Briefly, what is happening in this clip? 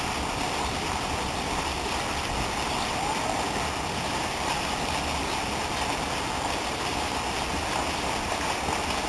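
Steady rushing and splashing of a lake fountain's water jet falling back onto the lake.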